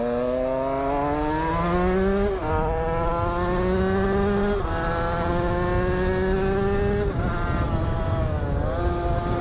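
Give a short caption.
Two-stroke 50cc enduro motorcycle engine kitted to 80cc (Airsal cylinder, 24 mm PWK carburettor, SCR Corse expansion pipe) pulling hard through the gears: the engine note climbs in pitch and drops back at each upshift, several times.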